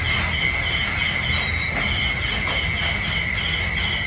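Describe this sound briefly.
Night insects: a steady high trill with crickets chirping in a fast, regular pulse above it, over a low steady rumble.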